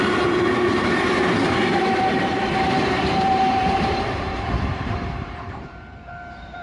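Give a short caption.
Two passes of Kotoden's vintage retro electric cars at close range, with wheels clacking over the rail joints.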